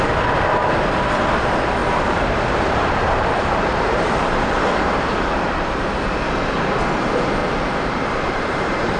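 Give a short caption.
Jet engines of a Boeing 787 at takeoff thrust as it lifts off and climbs away.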